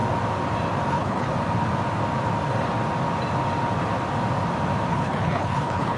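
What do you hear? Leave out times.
A steady machine noise from a running small motor, with a constant high whine over an even rushing hiss.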